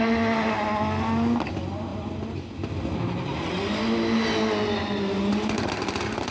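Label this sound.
race car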